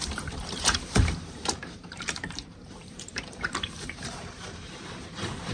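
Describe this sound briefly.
Egg-crate waffle foam car-wash sponges pressed and squeezed by hand in a tub of soapy Pine-Sol solution: wet squishing and sloshing, with irregular squelches and pops as liquid is forced through the foam.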